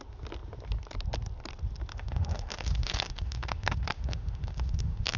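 A woven feed-sack cover glued to the top bars with propolis being peeled back off a beehive, crackling and tearing in many irregular small snaps.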